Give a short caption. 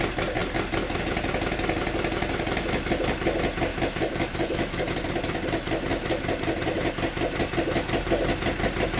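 One-third-scale model of the Anzani W3, an air-cooled three-cylinder fan engine, running steadily with a rapid, even firing beat.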